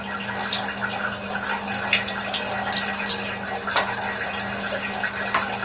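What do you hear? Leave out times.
Water running from a tap, dripping and splashing with scattered sharp drops, over a steady low hum.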